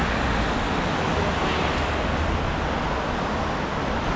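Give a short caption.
Steady road traffic on a busy city street: cars passing with a continuous low rumble.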